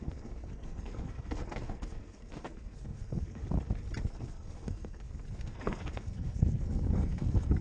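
Wind buffeting the microphone as a Giant Stance E+ electric mountain bike rides fast down a rough dirt trail, with the bike's rattles and knocks and its tyres on the dirt. The wind rumble grows louder near the end.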